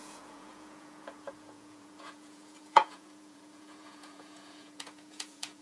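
Mahogany guitar neck being set into the neck pocket of a mahogany body: one sharp wooden knock about two and a half seconds in, with a few light taps later as the fit is checked. A soft brushing of a hand sweeping sawdust off the wood comes first, over a steady low hum.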